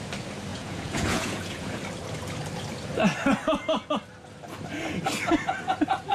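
Water sloshing and trickling in an inflatable ice-bath tub as the man in it moves, with a louder splash about a second in. From about three seconds in, voices are heard over the water.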